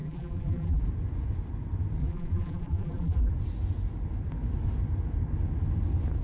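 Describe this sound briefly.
Steady road and engine rumble heard inside a moving car's cabin.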